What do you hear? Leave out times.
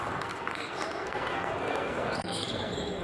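Basketball being dribbled on a hardwood gym floor, with shouting and chatter from players and spectators echoing through the gym.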